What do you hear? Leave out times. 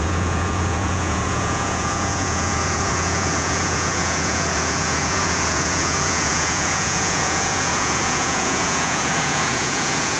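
Metrolink diesel locomotive's engine idling up close, a steady loud low drone under a broad hiss.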